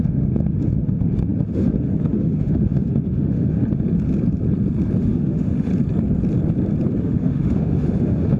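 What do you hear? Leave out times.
Steady wind buffeting the microphone of a camera on a moving bicycle.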